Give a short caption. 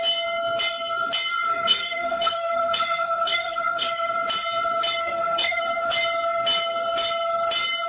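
Hindu temple bells rung fast and continuously during aarti.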